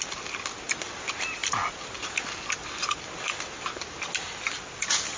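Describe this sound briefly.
People eating fish with their hands: irregular small clicks and smacks of chewing and picking at the fish, over a steady faint hiss.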